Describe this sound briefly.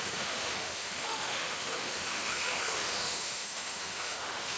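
Covered hopper cars of a freight train rolling past close by: a steady, loud rush of steel wheels running on the rails.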